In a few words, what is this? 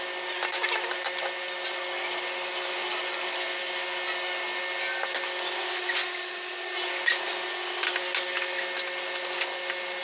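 hand tools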